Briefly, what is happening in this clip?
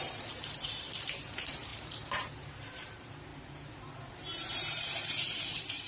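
Hot oil sizzling in a metal wok as a rohu fish head fries, with a few sharp clicks of a metal spatula against the pan.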